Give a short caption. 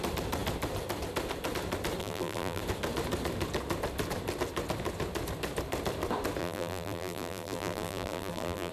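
Cleaver chopping roast meat on a chopping block, in fast strings of sharp strikes.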